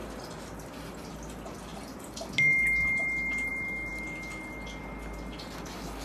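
A single clear, high ringing tone starts suddenly a little under halfway through and fades away over about three seconds, over faint room noise with small ticks.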